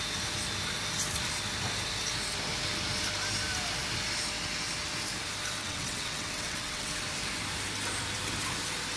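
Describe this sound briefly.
Vibratory bowl feeder buzzing with a low hum that stops and starts, the clear plastic hanger clips in it rattling steadily as they are shaken along the spiral track, with occasional faint clicks from the machine.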